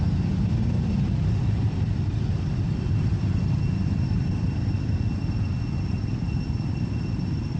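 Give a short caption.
Steady low rumble of motor traffic.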